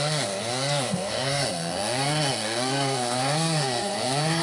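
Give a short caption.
Petrol chainsaw cutting through a large hardwood log.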